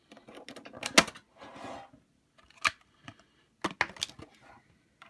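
Clicks and crackles of a clear plastic packaging insert being handled as a trading card is taken out of it, with the sharpest click about a second in.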